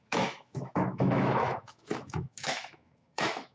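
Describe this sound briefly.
A cardboard trading-card hobby box and its sealed card pack being opened by hand: irregular crackling, rustling and tearing of cardboard and wrapper in short bursts with brief gaps.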